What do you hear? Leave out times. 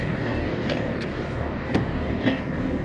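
1999 Carver 504 motor yacht under way on calm water: a steady engine drone with a faint whine and water washing along the hull.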